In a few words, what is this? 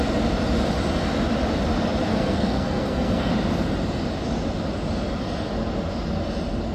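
subway train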